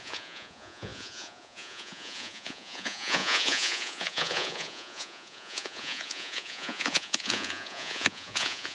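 Potted plants and plastic nursery pots being shifted by hand inside a dumpster: rustling leaves with scattered knocks and clatters of plastic, busiest about three and a half seconds in.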